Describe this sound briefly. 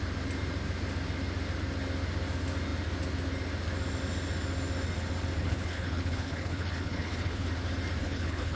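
Amtrak passenger coaches rolling past on the rails.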